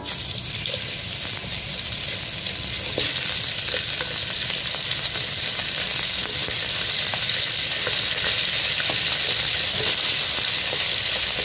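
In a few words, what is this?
frying fish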